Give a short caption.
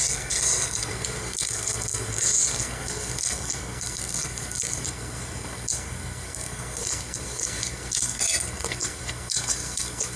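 Close-up eating sounds: a metal spoon clinking and scraping on a plate as fried rice is scooped up, with chewing in between.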